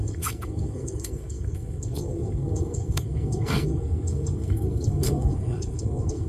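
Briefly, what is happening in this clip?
People eating grilled fish with their fingers: chewing, lip smacks and scattered soft clicks as they pick the flesh off the bones, over a low steady rumble.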